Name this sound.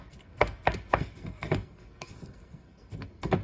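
wooden spoon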